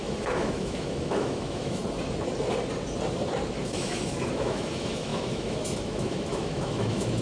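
Two sharp clacks of a chess move being played on the board, about a second apart near the start, over a steady background room noise of the playing hall.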